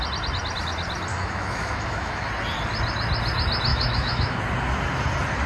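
Steady rumble of distant road traffic, with a songbird giving two rapid high trills of quickly repeated notes, one at the start and one about two and a half seconds in.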